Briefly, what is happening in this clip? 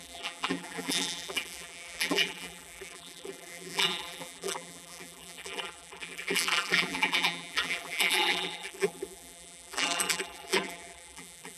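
Irregular metallic clicks, clanks and scrapes of hand tools and hardware as a battery is fitted into a steel battery box, its hold-down bar and a cable terminal fastened with a wrench.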